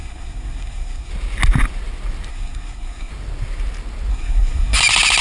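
Airsoft gun firing a rapid full-auto burst of evenly spaced shots, lasting under a second and stopping abruptly near the end. Earlier, about one and a half seconds in, a short sharp double knock.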